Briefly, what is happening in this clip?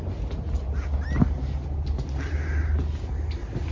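Footsteps and light knocks of someone walking through a large warehouse over a steady low hum.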